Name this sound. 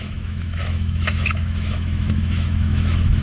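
vehicle engine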